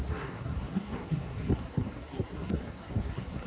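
Golf cart rolling along a bumpy sandy dirt track: a low rumble with irregular thumps and jolts as it goes over the ruts, and wind buffeting the microphone.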